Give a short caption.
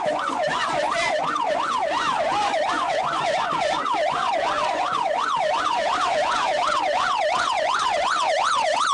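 Vehicle siren on a fast yelp.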